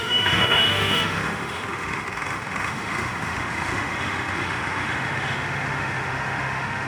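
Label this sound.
backhoe loader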